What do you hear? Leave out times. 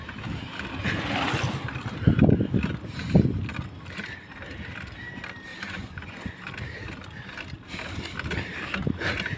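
Mountain bike rattling and clicking as it is ridden uphill over rough concrete and loose gravel, with a few heavier thumps from bumps in the road.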